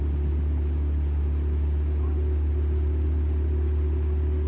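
Outboard motor of a boat running steadily at constant speed, a continuous low drone.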